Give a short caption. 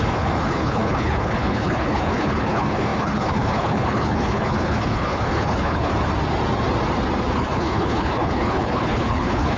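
Running diesel engine in a ship's engine room: a steady, loud machinery din.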